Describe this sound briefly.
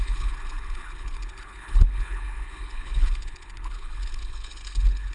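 Downhill mountain bike descending a dirt trail: heavy wind rumble on the bike-mounted camera's microphone with tyre noise and rattle, the loudness rising and falling with the ground, and a few sharper knocks from bumps.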